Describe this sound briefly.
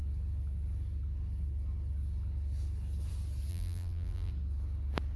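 Bus engine and road rumble heard from inside a moving bus.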